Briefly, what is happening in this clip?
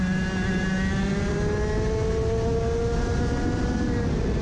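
Racing go-kart's two-stroke engine heard onboard at full race pace, its pitch climbing on the straights and dropping as it brakes for corners, several times over.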